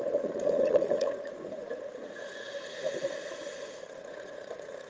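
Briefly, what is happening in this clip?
Scuba diver's breathing heard through an underwater camera housing.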